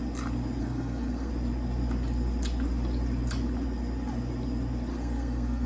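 A person chewing breaded fried food, with a few short, sharp crunches scattered through, over a steady low hum.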